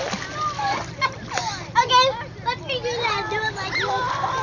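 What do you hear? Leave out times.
Children shrieking and calling out while splashing in shallow lake water, with water splashes.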